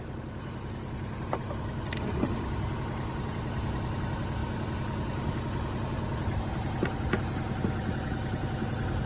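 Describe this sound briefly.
Kubota engine running steadily, the power supply for the cable-stripping jig.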